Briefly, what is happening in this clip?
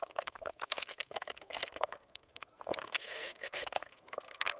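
Cordless drill with a brad point bit boring connector holes in pine through a clamped drilling jig, with scraping and knocking as boards and toggle clamps are handled. The noise is choppy and full of short clicks.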